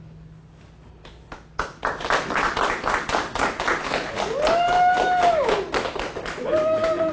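A small group of people clapping, starting about one and a half seconds in, with two long drawn-out cheers from voices over the applause.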